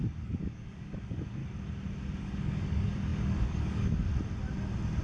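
A steady low engine-like hum that grows slowly louder, with faint voices in the first second or so.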